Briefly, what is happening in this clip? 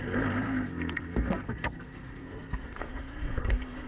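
Off-road trail motorcycle engines revving unevenly as the bikes climb a loose dirt hill, their pitch rising and falling with the throttle.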